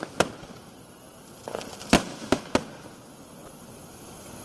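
Aerial fireworks shells bursting in the sky, a series of sharp bangs: two at the start, then three in quick succession about two seconds in, with fainter crackling between them.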